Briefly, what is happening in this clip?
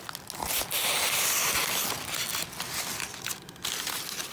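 Crumpled newspaper packing crinkling and rustling as it is pulled out of a cardboard box.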